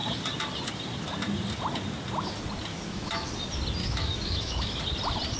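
Outdoor field ambience: a steady hiss with faint high twittering and a few short squeaky chirps, one sharp click about three seconds in, and a low wind rumble on the microphone building in the second half.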